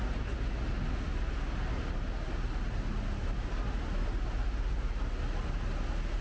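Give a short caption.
Steady city street traffic noise.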